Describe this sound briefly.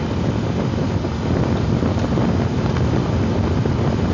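Steady low rumble of wind buffeting the microphone on a moving vehicle, with road noise underneath.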